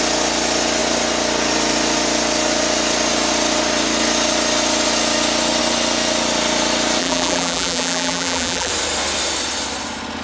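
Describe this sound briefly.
Norwood LumberPro HD36 portable band sawmill sawing a board off a log: the engine hums steadily under load beneath the hiss of the band blade cutting through the wood.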